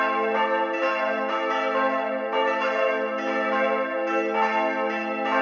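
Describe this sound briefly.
Church bells of St. Johann Baptist in Mooshausen pealing.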